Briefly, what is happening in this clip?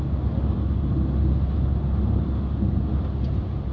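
Steady low engine rumble and road noise heard from inside a vehicle cruising on a highway.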